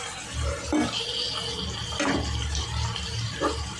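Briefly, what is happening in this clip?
A metal spatula and spoon clattering and scraping against a non-stick frying pan as stuffed bitter gourds are laid into onion masala and stirred, with a string of sharp knocks.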